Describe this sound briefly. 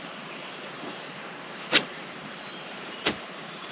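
Crickets and other insects making a steady high-pitched drone.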